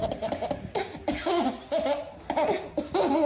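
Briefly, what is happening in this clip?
Baby laughing: a quick run of high-pitched laughs.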